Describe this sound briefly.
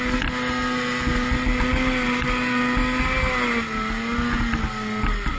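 Snowmobile engine running at steady high revs.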